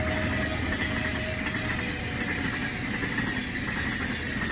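Egyptian National Railways passenger coaches rolling past close by, a steady loud rumble of wheels running over the rails with a high steady whine above it.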